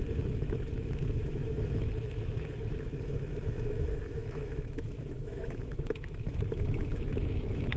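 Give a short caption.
Mountain bike descending a dirt trail at speed: a steady rumble of tyres and wind buffeting the microphone.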